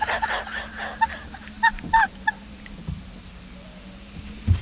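Birds honking: a jumble of overlapping calls, then a few short, sharp single honks about two seconds in. A low thump comes near the end.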